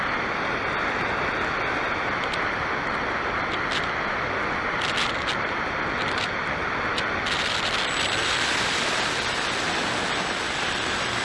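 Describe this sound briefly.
Steady loud rush of airflow over a model airplane's onboard camera in flight.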